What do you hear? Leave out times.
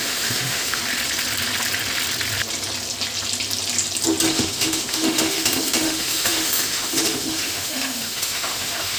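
Batter-coated chicken pieces deep-frying in hot oil: a loud, steady sizzle that starts suddenly as the pieces go into the oil.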